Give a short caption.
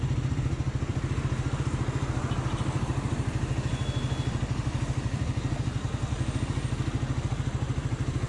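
Triumph Scrambler 400's single-cylinder engine idling steadily, a fast even pulsing thrum, picked up close by a camera mounted on the handlebars.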